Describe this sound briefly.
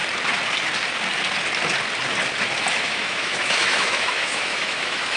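Steady hiss of rain falling, with a few faint scattered ticks.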